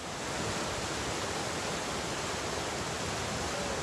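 Fast mountain river rushing through rocky rapids: a steady, dense rush of white water that swells up in the first half second and then holds even.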